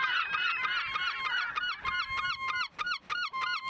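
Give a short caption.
Many short, repeated animal calls overlapping, like a flock of birds calling.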